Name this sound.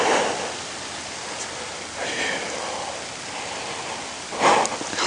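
breathing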